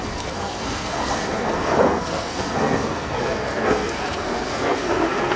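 Jet aircraft engine noise from a pass over the bay, a steady broad rushing sound that swells and fades slightly, with wind buffeting the microphone.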